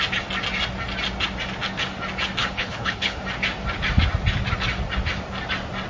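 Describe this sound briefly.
Great egret nestlings begging at feeding time.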